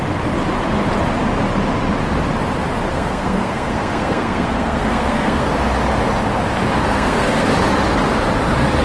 Hase, Kamakura-shi, Kanagawa-ken, Japonia - Kamakura Crossing
Street crossing in front of the Hesadera in Kamakura.